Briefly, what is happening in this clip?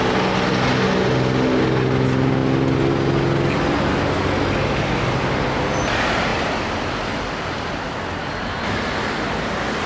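Busy city street traffic with vehicles passing steadily.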